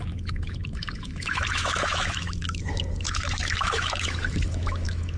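Hands swishing two catfish fillets through shallow lake water to rinse them, splashing and trickling in two bouts, about one and a half seconds in and again around four seconds.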